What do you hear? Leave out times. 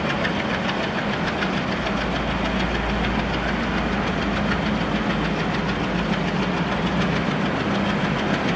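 ALCo diesel locomotive engine chugging steadily with a rapid, even knocking beat as it approaches.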